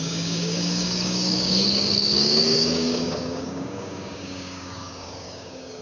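Radio-controlled ESM Beaver (DHC-2 Beaver scale model) airplane powering up for its takeoff run and climbing out. Its propeller note rises in pitch and grows louder for about three seconds, then fades as the plane flies off.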